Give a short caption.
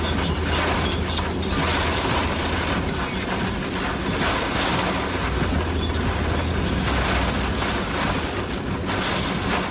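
Heavy hurricane rain on a moving car, heard from inside the cabin: a steady rush of rain and tyres on the flooded road over a low, even rumble of the car driving.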